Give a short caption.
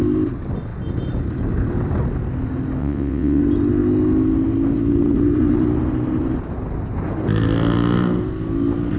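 Jawa Type 593 250cc two-stroke motorcycle engine running under way, its pitch climbing again and again as it accelerates through the gears.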